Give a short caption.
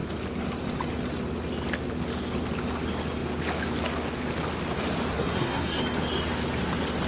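A small boat's motor running steadily under way, a constant hum at one pitch, with water washing along the hull.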